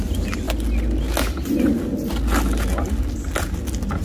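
Plastic packaging and bubble wrap being handled and cut: rustling and crinkling with a few sharp clicks, about a second in, near three and a half seconds, and at the end.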